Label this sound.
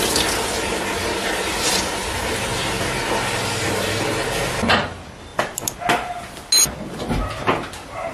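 kitchen cleaning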